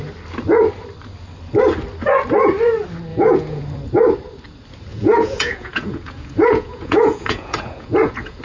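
A dog whining and yipping in short, high, repeated calls, about one or two a second, with brief pauses between bursts.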